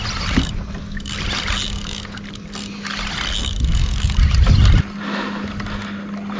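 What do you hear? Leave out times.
Wind buffeting an action-camera microphone over water splashing against a kayak hull.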